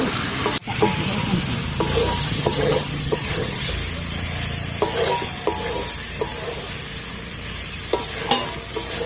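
Potatoes coated in masala sizzling in oil in a metal wok, with a metal spatula scraping and tapping the pan as they are stirred.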